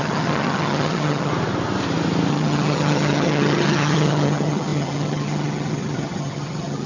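A motor vehicle's engine passing by: a steady hum that grows louder to a peak about halfway through, then fades away.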